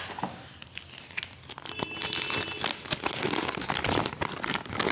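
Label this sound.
packaging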